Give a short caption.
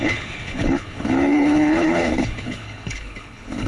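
KTM 250 EXC two-stroke enduro motorcycle engine being ridden off-road, revving up and down over and over as the throttle is opened and closed. Two sharp knocks cut through it.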